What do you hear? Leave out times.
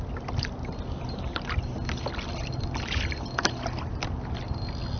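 Water lapping and gurgling against a plastic kayak hull over a steady low rumble of wind on the microphone, with scattered small clicks and ticks.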